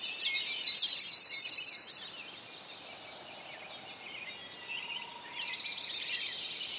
Pre Dawn Perch Lake
Pre Dawn Morning Chorus recording, May 2nd 2010, Length 1 minute (sample) Fostex FR2LE Rode NT4 Mic with blimp.